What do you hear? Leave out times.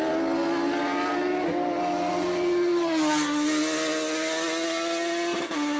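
Competition car engine working hard at high revs.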